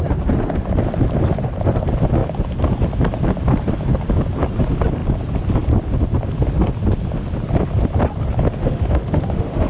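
Strong wind buffeting the microphone of a camera carried on a horse moving fast along a sand beach, with a rapid run of sharp clicks and thuds mixed in from the horses' hooves and tack.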